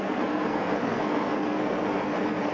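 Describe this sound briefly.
Floor air mover (carpet-drying blower fan) running steadily: a loud, even rush of air with a steady hum under it.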